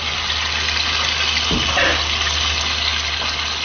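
Wet, freshly washed chicken pieces sizzling in hot oil in a pot: a steady hiss, the water on the meat making the oil spatter, with one short sharp crackle about halfway through.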